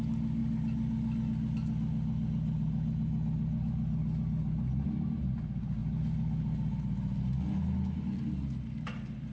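A pickup truck's engine running close by, low and steady at idle, its note shifting a little about halfway through and again near the end as the truck moves off.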